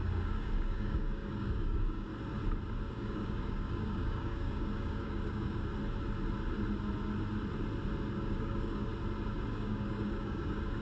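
Engine of a vintage Dodge four-wheel-drive truck running steadily as it drives a trail, with a faint wavering whine over the engine note.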